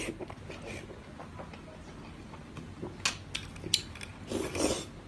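Mouth sounds of biting skewered oyster meat and pulling it off the skewer: a soft noise at the start, a few sharp clicks a little past halfway, and a half-second louder noise near the end.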